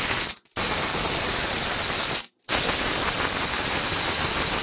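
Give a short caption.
Cordless ratchet running down the 14 mm bolts of a motor mount bracket on a Toyota 1NZ-FE engine, in four runs with short pauses between them.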